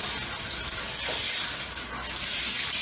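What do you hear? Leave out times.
Handheld shower head spraying water onto a dog's coat: a steady hiss of running water.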